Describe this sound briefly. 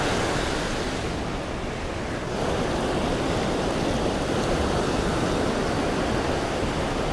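Ocean surf breaking on a beach: a steady wash of waves in heavy swell.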